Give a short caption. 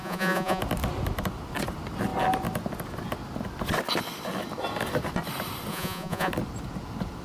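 Fingertips gripping and twisting the stiff plastic licence-plate lamp cover of a Suzuki Jimny Sierra JB74W counterclockwise: close-up scraping and clicking.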